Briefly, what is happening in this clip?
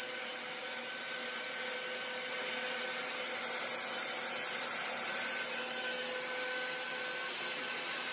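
Homemade CNC router's spindle running steadily with a whine as it mills a black HDPE plastic sheet, with a shop vacuum running to suck up the chips.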